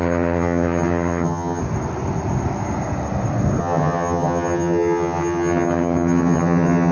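A fixed-wing aircraft's engines running, heard as a steady noisy rush with faint engine tones that slide slowly lower near the end.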